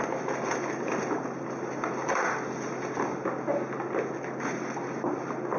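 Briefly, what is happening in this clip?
Clear plastic shrink-wrap being torn and crumpled off a trading-card box: irregular crinkling and crackling.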